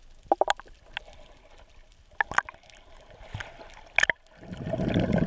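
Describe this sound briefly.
Water heard through an action camera at and below the surface.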